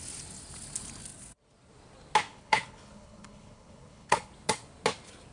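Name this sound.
knocking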